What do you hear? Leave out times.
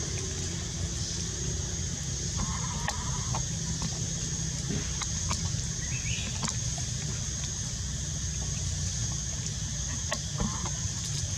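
Outdoor forest ambience: a steady high insect drone with a few faint short bird calls, and three sharp clicks spread through it.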